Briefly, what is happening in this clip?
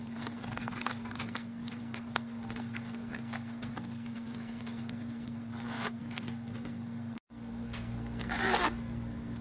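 Plastic pens, markers and scissors clicking and rustling as they are packed into a fabric pencil pouch.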